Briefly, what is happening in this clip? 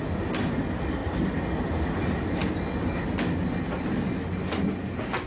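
Passing passenger train: a diesel locomotive's engine running past.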